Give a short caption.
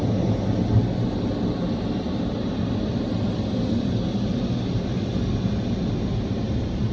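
Istobal rollover car wash running, heard from inside the car's cabin.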